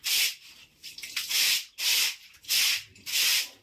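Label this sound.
broom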